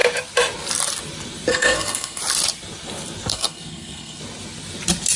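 Metal kitchen tongs clicking and clinking against a metal roasting pan as a roasted Cornish hen is lifted out: a handful of separate sharp clicks, with a short quiet stretch before two last clicks near the end.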